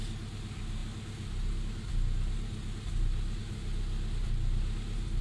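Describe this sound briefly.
Turbocharged Honda K24/K20 four-cylinder in a 2002 Acura RSX idling cold through a 3.5-inch straight-pipe exhaust. The idle wavers up and down.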